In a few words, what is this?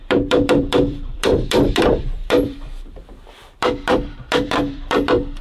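bamboo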